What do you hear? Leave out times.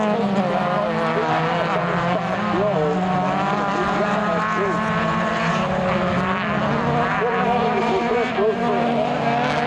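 Autocross race car engines on a dirt track, revving up and falling back again and again through gear changes and corners as the cars race.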